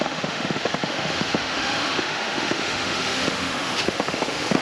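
Jeep engine running as the Jeep creeps slowly forward over snowy ground toward a traction board, with many small crackles from the tyres.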